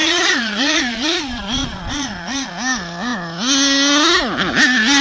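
Nitro RC monster truck's small glow-fuel engine revving up and down as the throttle is worked, its high pitch rising and falling two to three times a second. It holds a higher steady pitch briefly, then drops sharply and climbs again near the end.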